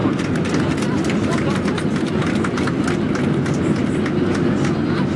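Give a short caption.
Boeing 737-800 cabin noise during a gusty landing: a steady, deep rumble of engines and airflow.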